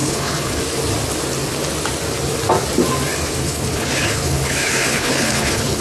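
Ivy gourd, onion and tomato sizzling faintly in oil in a kadai as the masala cooks, with two sharp taps about two and a half seconds in.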